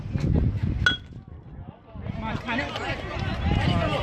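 An aluminium bat hits a pitched ball about a second in: one sharp ping with a brief metallic ring. About a second later several spectators' voices start up, talking and calling out.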